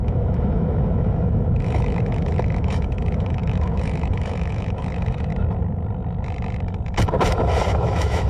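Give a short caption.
The model plane's electric motor and 8x4 propeller whine steadily.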